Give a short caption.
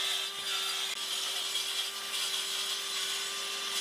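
Electric woodworking power tool running and cutting wood, a dense steady noise over an even motor hum.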